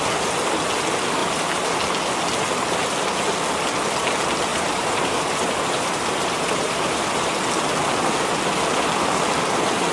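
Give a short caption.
Steady rain: a dense, even hiss of falling rain that does not change, with no separate drops standing out and no thunder.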